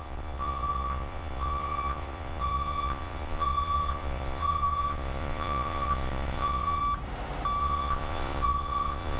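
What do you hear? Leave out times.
Backup alarm beeping over a diesel heavy truck's engine as a lowbed rig reverses.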